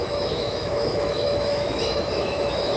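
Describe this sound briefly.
Rural field ambience: insects trilling steadily in a high, even tone, with a few faint short chirps.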